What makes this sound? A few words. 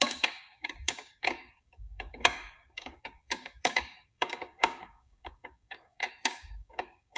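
ratchet wrench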